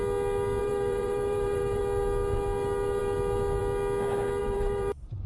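Vehicle horn held down in one long, steady two-tone blast over road rumble, cutting off abruptly about five seconds in, after which only engine and road noise remain.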